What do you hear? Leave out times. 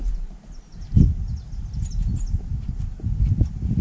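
Wind buffeting an action-camera microphone, a rumble that rises and falls in gusts. Scattered light clicks and knocks from handling the fishing rod, reel and kayak run through it.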